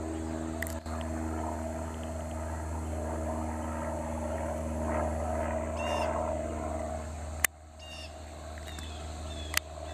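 Single-engine propeller light aircraft droning steadily overhead, with small birds chirping over it in the second half. Two sharp clicks cut in, the louder one about seven seconds in.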